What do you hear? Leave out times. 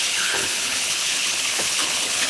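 Automatic double-end cutting and drilling machine running loud and steady on wooden rails.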